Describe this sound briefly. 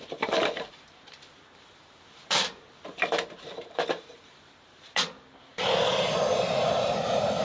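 Wood stove being loaded and lit: sharp clinks and knocks of wood and metal.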